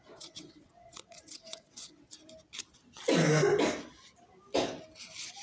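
A person coughs about three seconds in, loud and lasting under a second, followed by a shorter cough or throat-clear about a second later. Faint light clicks from handling paper come before it.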